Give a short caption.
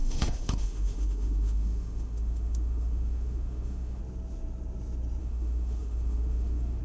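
Car engine and road rumble heard from inside the cabin, a steady low drone while the car is being driven.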